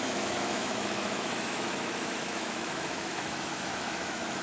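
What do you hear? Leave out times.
Scania R580 heavy truck's V8 diesel engine running as the tractor unit pulls a low-loader carrying a heavy tracked excavator, with a thin high whine over the engine noise.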